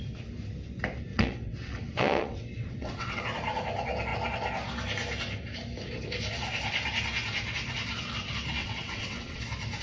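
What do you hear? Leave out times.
Teeth being brushed.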